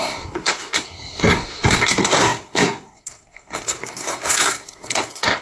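A bunch of keys jangling and clinking against a door's metal security chain, with clicks and knocks from handling the door. The clicks come in an irregular run, with a short pause a little after two and a half seconds in.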